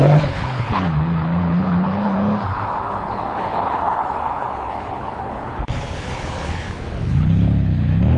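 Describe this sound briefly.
A series of modified cars pulling away one after another under hard acceleration. Each engine note rises and drops back repeatedly as the revs climb and fall.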